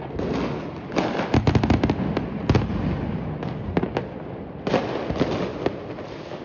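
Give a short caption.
Many fireworks going off at once.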